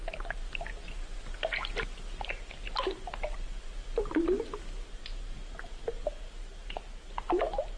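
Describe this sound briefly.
Wet liquid sounds: irregular plops, drips and gurgles, as objects drop into and move through a bowl of milky liquid, some single and some in short clusters.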